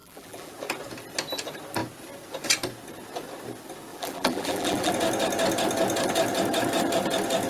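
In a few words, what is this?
sewing machine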